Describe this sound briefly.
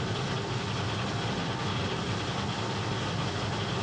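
Rice huller-milling machine running steadily: a loud, even machine drone with no changes.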